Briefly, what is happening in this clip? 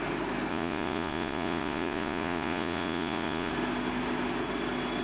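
A 100 L vacuum emulsifying homogenizing mixer running: its motors and pumps give a steady mechanical hum with a faint high whine.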